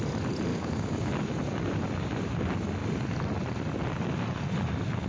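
Motorcycle on the move: steady wind rush buffeting the microphone over the engine running at road speed.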